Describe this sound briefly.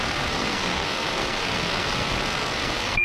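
AM radio static from an RTL-SDR receiver tuned to the 131.550 MHz ACARS channel, broken by short bursts of ACARS data tones sent from an aircraft.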